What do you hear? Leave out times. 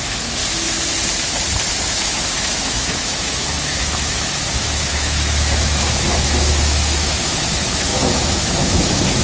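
Heavy rain falling steadily.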